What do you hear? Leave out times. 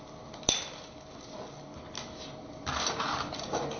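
Loose plastic Lego pieces clattering and clicking against each other and the wooden table as they are handled and sorted, with rustling of the plastic parts bag.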